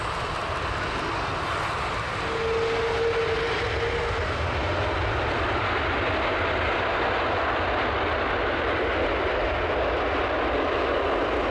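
Jet engines of a Jet2 Airbus A330 running loud and steady as the airliner rolls along the runway, swelling slightly about two and a half seconds in, with a short steady whine at about that point.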